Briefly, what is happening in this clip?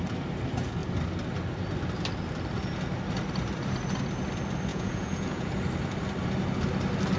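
Cabin running sound of a Nissan Diesel Space Arrow RA coach's inline-six turbo diesel with torque-converter automatic.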